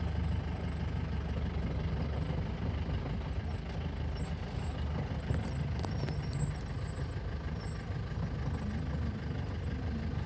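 Vehicle engine idling steadily, with a faint click or two about five and a half seconds in.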